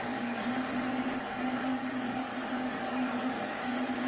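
Metal lathe running slowly, turning a rifle barrel in a four-jaw chuck against a dial indicator while it is dialed in for runout: a steady motor hum with a low tone that swells and fades slightly.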